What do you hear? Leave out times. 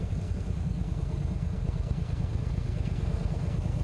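Yamaha V-Star 1300's V-twin engine running at low speed in slow town traffic, its pitch rising and falling a little.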